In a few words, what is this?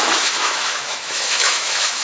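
clothing rustle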